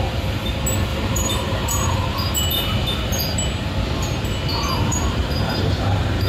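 Wind chime tinkling lightly: scattered short high ringing notes at a few repeating pitches, over a faint low background rumble.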